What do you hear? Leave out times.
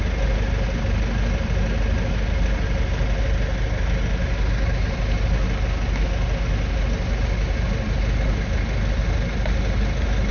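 An engine idling steadily: a low, even hum that neither rises nor falls.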